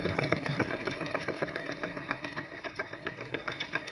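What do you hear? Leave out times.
Belt-driven metal meat grinder running and crushing hard orange candy through its plate: a steady machine drone thick with crackling and crunching.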